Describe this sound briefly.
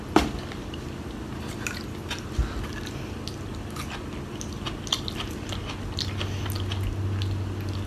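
A person chewing a mouthful of food close to the microphone, with soft mouth sounds and a few short sharp clicks.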